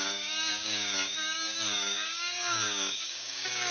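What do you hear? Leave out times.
Cordless angle grinder fitted with an Arbortech TurboPlane carving disc, shaving a fir batten. The motor's pitch dips and recovers again and again as the blade bites into the wood, and the cutting turns choppy.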